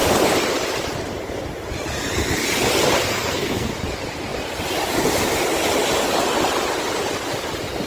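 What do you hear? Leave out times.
Shallow surf on a sandy beach: small waves breaking and washing in.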